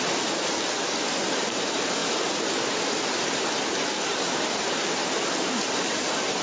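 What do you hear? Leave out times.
A steady downpour of rain.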